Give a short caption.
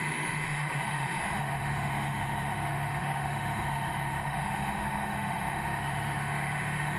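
Legends race car's motorcycle-derived engine heard loudly from inside the cockpit, running steadily at low revs with only small shifts in pitch as the car creeps along in line.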